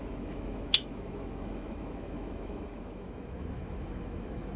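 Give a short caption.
A steady low machine hum, with sharp metal clinks from steel parts being handled.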